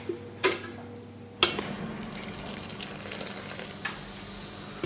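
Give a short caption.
Stand mixer running, beating chocolate cake batter while Guinness pours in, with a spatula knocking and scraping at the bowl. A hissy churning over a faint steady hum, which cuts off and starts again abruptly several times.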